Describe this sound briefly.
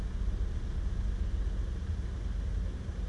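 Steady rumble of a vehicle on the move: engine and road noise with no distinct events.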